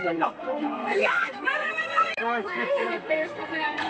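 Spectators chatting, several voices talking over one another close to the microphone.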